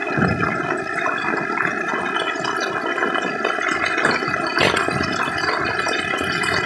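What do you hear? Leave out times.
Water spraying steadily from a small leak in a black plastic water pipe, with a few faint clicks.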